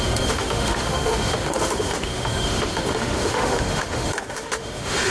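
Pool pump motor running with a steady hum and a thin high whine. Scattered light clicks and knocks come from hands working on the timer enclosure.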